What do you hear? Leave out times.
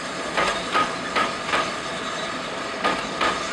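Railway coaches rolling past behind a steam locomotive: the wheels click over the rail joints in quick groups of two to four as each bogie passes, fading as the train draws away.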